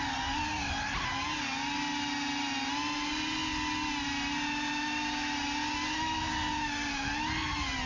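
Electric motors and propellers of a GEPRC Cinelog 35 3.5-inch cinewhoop drone whining steadily in flight at a nearly constant pitch, which dips and rises briefly about a second in and again near the end.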